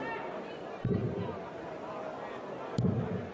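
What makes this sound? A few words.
darts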